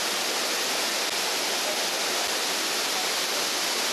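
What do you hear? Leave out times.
Heavy floodwater pouring over a dam spillway and churning in white water below it.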